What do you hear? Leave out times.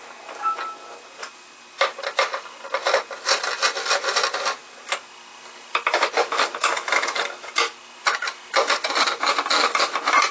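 Small metallic clicks, scrapes and clinks of hand work on a tube tester's steel chassis: a nut driver turning out the screws that hold the circuit board, with screws and hardware being handled.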